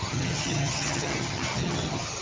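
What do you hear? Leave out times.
2WD short-course RC trucks racing on an indoor carpet track: motors running and tyres on the carpet, with frequent knocks and thumps as the trucks land jumps and strike the track.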